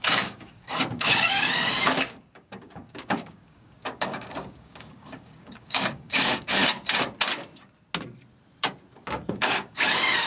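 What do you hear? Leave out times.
A cordless drill running in two short bursts.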